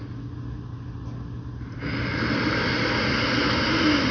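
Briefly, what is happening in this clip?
Slow, audible breathing close to the microphone.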